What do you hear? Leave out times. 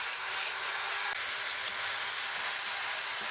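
Electric drill with a small abrasive disc in its chuck, running at high speed and grinding into a wooden carving. It gives a steady high whine over the scratch of the disc on the wood, and the whine steps to a new pitch a few times.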